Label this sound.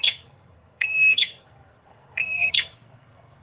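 prinia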